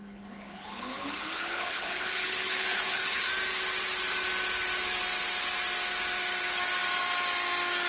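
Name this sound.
circular saw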